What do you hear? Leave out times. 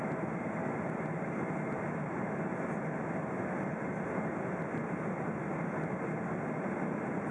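Steady rush of engine and airflow noise inside the cabin of a Boeing 777-300ER descending on approach, even in level throughout.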